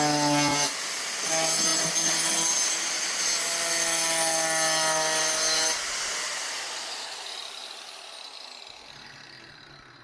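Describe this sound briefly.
Angle grinder with a toothed blade cutting through a plastic headlamp housing: a steady motor whine with a high cutting hiss, its pitch dipping a little under load.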